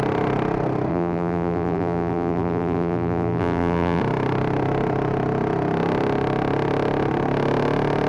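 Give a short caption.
Motorcycle engine running steadily while riding, its pitch drifting slightly up and down with the throttle.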